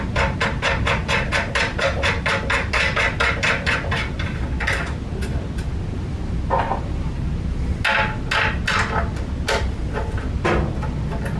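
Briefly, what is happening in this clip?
Hand ratchet wrench clicking in quick runs as nuts are tightened on a gas-tank mounting bracket, with a few sharper metal knocks of the tool and bracket in between.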